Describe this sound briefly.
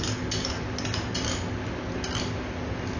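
A spoon clinking and scraping against a small ceramic bowl as beaten yogurt is scooped out into a pan.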